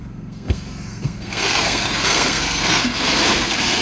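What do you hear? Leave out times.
A few light knocks.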